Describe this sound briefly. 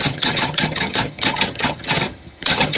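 Typewriter typing.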